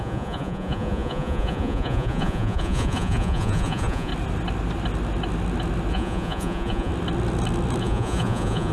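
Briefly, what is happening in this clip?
Steady road and tyre noise heard from inside a car, growing louder as it picks up speed.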